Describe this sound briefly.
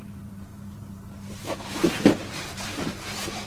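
Deflated PVC inflatable being handled, folded and pressed down by hand.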